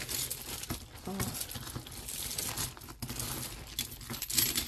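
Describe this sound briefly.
Crinkling plastic and the clinking of tangled metal costume jewelry (bracelets and beads) being rummaged through and handled, a steady rustle full of small clicks.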